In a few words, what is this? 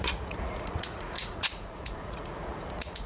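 lobster shell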